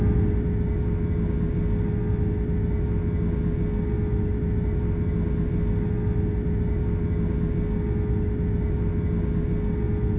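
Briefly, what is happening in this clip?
Boeing 737-800's CFM56 jet engines at high thrust, heard inside the cabin: a loud steady roar with a deep rumble and a droning hum as the jet lifts off and climbs.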